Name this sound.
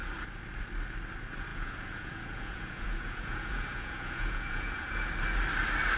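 motorcycle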